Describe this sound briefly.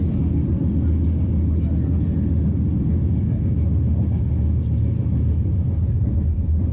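Inside a UIC-Z Intercity passenger coach running at speed: a steady, loud low rumble of wheels and bogies on the track, with rail noise coming through the body of the carriage.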